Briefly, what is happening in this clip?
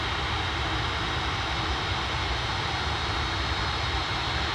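Jet aircraft engines running steadily, a constant rumble with a thin high whine held on one pitch.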